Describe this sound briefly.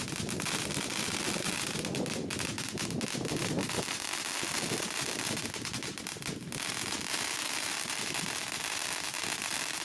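Funke Teufelsfontäne silver-cracker fountain firework burning.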